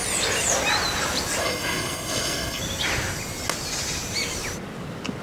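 A single sharp hand slap of a high five about three and a half seconds in, over a soft outdoor background with high chirps early on.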